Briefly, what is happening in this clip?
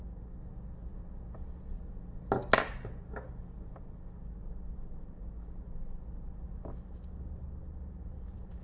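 Carving knife taking short, crisp cuts in a jelutong block, heard as a few scattered snaps.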